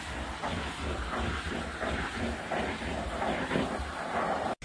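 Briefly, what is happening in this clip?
Hot-water carpet extraction: a stair tool's vacuum rushes and hisses as it is stroked over carpeted stair treads.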